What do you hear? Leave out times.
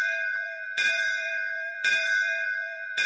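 Temple bell (mandir ghanta) rung steadily.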